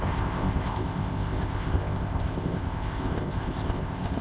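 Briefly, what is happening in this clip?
Wind buffeting a GoPro's microphone on a road bike at race speed: a steady low rumble with a hiss above it.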